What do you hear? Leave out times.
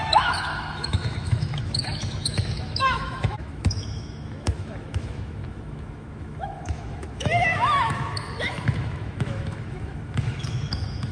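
Netball training on an indoor wooden court: sharp knocks of the ball being caught and of players' feet, brief shoe squeaks, and players' shouted calls, all echoing in a large empty hall.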